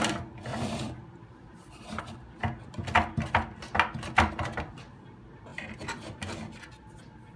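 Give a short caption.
Handling noise: irregular clicks, scrapes and rubbing sounds.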